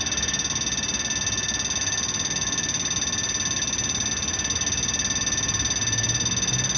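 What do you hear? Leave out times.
Level-crossing warning bell ringing steadily, the signal that the barriers are down for an approaching train.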